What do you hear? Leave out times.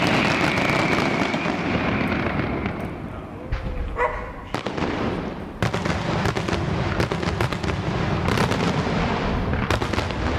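Daytime aerial fireworks going off in a dense, continuous barrage of bangs and reports. Over the first two-thirds a high whistling keeps falling in pitch among the bangs.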